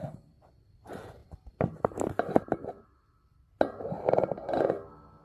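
Metal parts and a hand tool clinking and knocking against a supercharger snout on a shop press: a run of sharp clinks about two seconds in, then a longer clatter about four seconds in.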